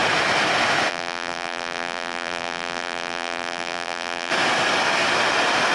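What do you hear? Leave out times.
Twin rear-mounted turbofan engines of a business jet running at taxi power, a steady rushing jet noise with no clear pitch.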